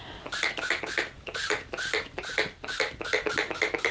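Fine-mist setting spray bottle pumped rapidly, a quick run of short sprays at about five a second.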